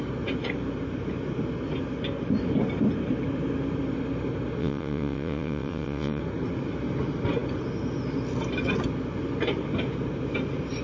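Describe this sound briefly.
Kobelco SK200-8 excavator's diesel engine running steadily under hydraulic load while the bucket digs into dirt.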